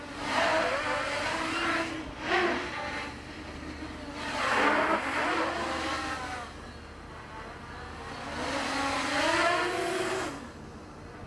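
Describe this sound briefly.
Quadcopter's four Avroto 770kv brushless motors and propellers whining on a 4S pack.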